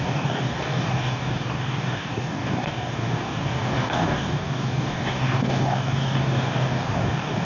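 Toyota Tacoma's engine running steadily at low revs as the lifted truck crawls slowly over a rock. A sharp click sounds about three seconds in, with two lighter knocks later.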